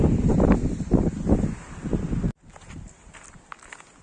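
Wind buffeting the microphone in gusts, which cuts off abruptly about two and a half seconds in. After that, quieter footsteps on a dirt path.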